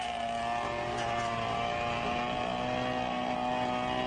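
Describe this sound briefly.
Petrol brush cutter running at high revs while cutting grass, its engine note wavering slightly up and down as the throttle shifts.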